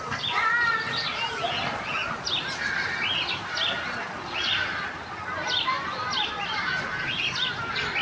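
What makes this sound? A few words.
birds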